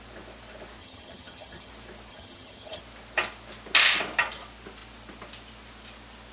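Printed plastic parts and steel smooth rods being handled: a few light clicks and knocks, then a short scraping rattle about three and a half seconds in.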